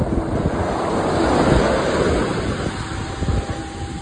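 Ocean surf washing in, with a wave surging loudest about two seconds in, and wind rumbling on the microphone.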